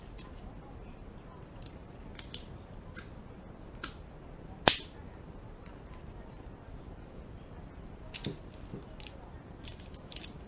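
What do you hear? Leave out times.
Scattered light clicks and taps from hands handling a small glass seasoning jar over a breakfast plate.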